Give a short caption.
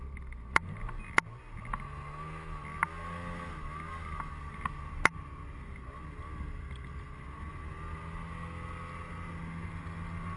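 Snowmobile engine running and revving up and down in several swells as the sled ploughs through deep powder snow. A few sharp knocks stand out above the engine.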